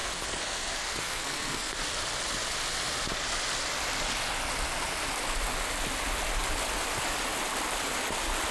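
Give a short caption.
A shallow creek running and splashing down a small cascade over layered shale ledges.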